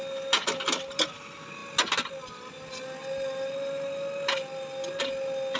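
JCB 3DX backhoe loader working its digging arm: a steady high hydraulic whine over the diesel engine, broken by several sharp metallic knocks from the arm and bucket as it scoops soil.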